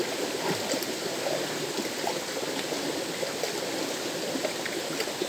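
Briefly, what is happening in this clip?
River water flowing steadily, a constant rushing with small splashes and gurgles through it.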